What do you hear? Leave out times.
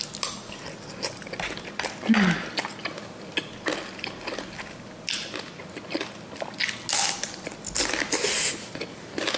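Close-miked eating.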